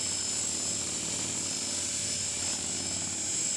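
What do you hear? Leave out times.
Electric 450-size RC helicopter (HK 450 T-Rex clone) in flight: a steady high whine from the brushless motor and gears over the whoosh of the rotor blades.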